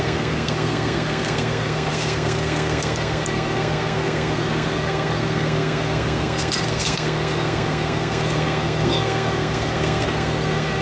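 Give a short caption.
Hyd-Mech S-23A horizontal band saw running at idle between cuts, a steady machine hum. A few light metallic clicks and knocks come over it now and then.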